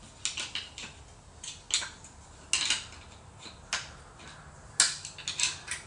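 Irregular sharp metallic clicks and clinks, about a dozen, as a washer is worked off a mounting stud of an aftermarket SEI outdrive with little room to clear it.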